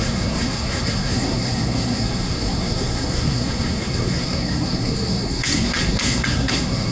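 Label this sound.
machine hum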